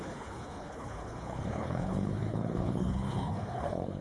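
Chao Phraya Express passenger boat's engine running louder from about one and a half seconds in as the boat comes in to the pier, over the rush of churned river water.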